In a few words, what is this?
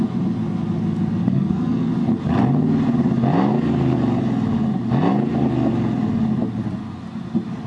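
truck engine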